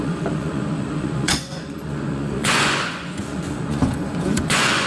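Two loud rifle shots about two seconds apart, each echoing in an indoor range, with a fainter sharp crack about one and a half seconds in.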